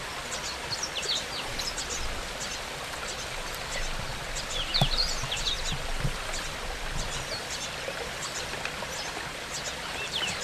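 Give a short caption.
Outdoor bush ambience: scattered short bird chirps and calls over a steady hiss.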